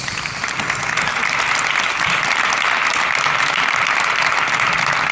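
Audience applauding, a dense patter of many hands clapping that swells over the first few seconds.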